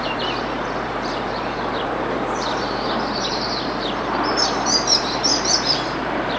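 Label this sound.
birds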